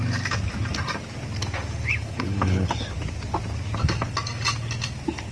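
Muscovy ducks and ducklings pecking and snapping at shrimp on the ground: faint, quick, irregular clicks of bills, over a low steady hum.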